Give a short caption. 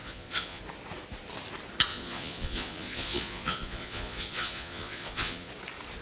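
A spoon clinking now and then against a cereal bowl.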